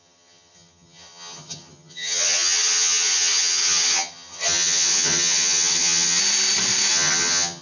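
An AEG BS14 G3 Li cordless 14-volt drill-driver drives a 3.5×50 mm screw into a wooden beam with its torque clutch on the third setting. The motor spins up about two seconds in and runs at a steady pitch. It stops briefly near the middle, then runs again for about three seconds.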